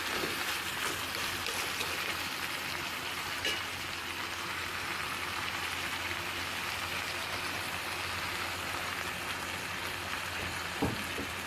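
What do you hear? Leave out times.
Chicken sizzling in an earthenware pot on the stove: a steady hiss with scattered crackles and a few sharp knocks.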